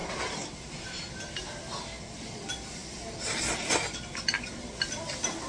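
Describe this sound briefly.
Ramen noodles slurped off chopsticks.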